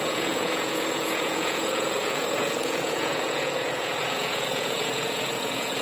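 Steady, even drone of workshop machinery running.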